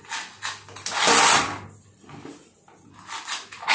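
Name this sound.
toy airplane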